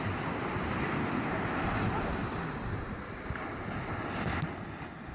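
Small ocean surf waves breaking and washing up the beach, with wind buffeting the microphone. The wash eases briefly about four and a half seconds in, then swells again as a wave breaks near the end.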